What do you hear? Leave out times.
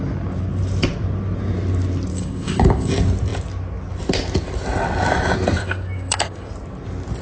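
Kitchen utensils knocking and clicking on dishes, a few scattered hits.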